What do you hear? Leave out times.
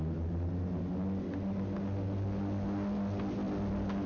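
An engine running steadily at a constant speed, a loud low hum, with scattered sharp clicks and knocks over it.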